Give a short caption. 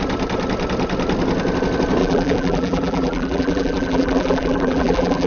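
Computerized embroidery machine stitching a free-standing lace design, its needle running rapidly and continuously. A steady motor whine underneath steps up and down slightly in pitch a few times as the stitching speed changes.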